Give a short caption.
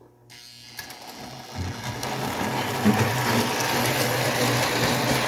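A 1937 Lionel 238E Pennsylvania Railroad Torpedo model locomotive pulling away and running on three-rail track, its electric motor and gears whirring steadily.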